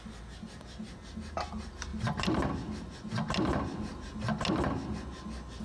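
Strippit Super 30/30 hydraulic punch press cycling: three sharp punch strokes about a second apart, over the steady hum of the running machine.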